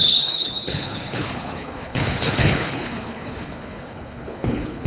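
Referee's whistle blown once, its tone fading over the first second or so, then several thumps of a volleyball on the gym floor, with a louder hit about five seconds in.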